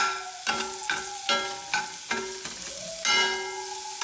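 Metal spoon stirring mushrooms, onions and peppers in a cast-iron skillet, knocking against the pan about eight times with a short ringing clink each time, the loudest about three seconds in, over a steady sizzle of frying.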